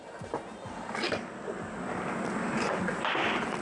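Cardboard packaging being handled: the boxed MacBook Pro is lifted and slid against its brown cardboard shipping carton, giving a scraping rustle with a few light knocks.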